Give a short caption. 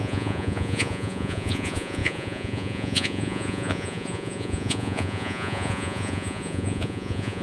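Small boat engine running at a steady speed, an even low drone.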